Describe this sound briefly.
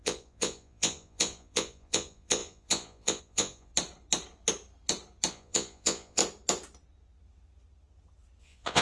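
A small hammer striking a steel punch.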